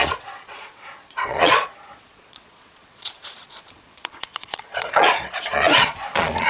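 American Staffordshire terrier mix barking in short bursts: one bark at the start, another about one and a half seconds in, then a quick run of barks in the last two seconds. A few sharp clicks come just before the run.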